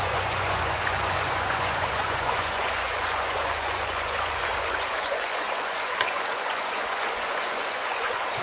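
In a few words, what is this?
ambience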